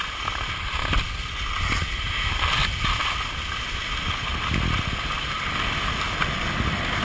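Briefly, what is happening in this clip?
Wind noise on the microphone of a moving camera.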